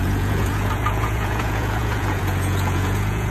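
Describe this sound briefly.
Diesel engine of heavy earthmoving machinery running steadily.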